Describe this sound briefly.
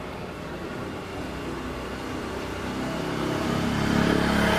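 Road traffic on a city street: a car passing close by.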